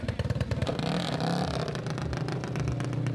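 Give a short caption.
Motorcycle engine running with a rapid, even popping exhaust beat.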